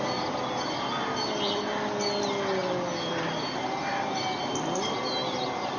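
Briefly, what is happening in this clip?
Cats in a territorial standoff yowling at each other: long, low, wavering howls that slowly rise and fall and overlap. Faint bird chirps in the background.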